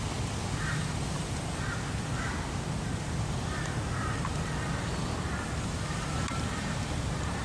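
A sulphur-crested cockatoo cracking a macadamia nut shell in its beak: a small click about halfway through and a single sharp crack about six seconds in. Faint, short bird chirps sound in the background.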